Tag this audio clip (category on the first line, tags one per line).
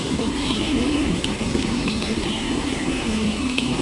Soundscapes > Nature
alice-holt-forest
artistic-intervention
data-to-sound
Dendrophone
natural-soundscape
nature
sound-installation
soundscape
weather-data